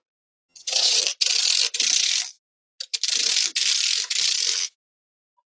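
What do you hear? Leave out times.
Small magnetic balls clicking against each other as they are handled.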